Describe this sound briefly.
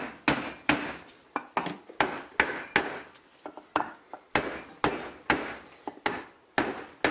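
Hammer blows on a wooden block held over a cylinder liner, driving the interference-fit liner down into a BMW N20 aluminium engine block.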